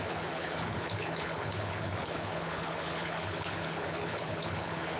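Chicken-and-vegetable kebab patties shallow-frying in hot ghee in a frying pan: a steady, fairly quiet sizzle with scattered small crackles and pops.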